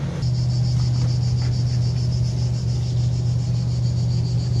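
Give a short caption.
Cicadas shrilling in the trees.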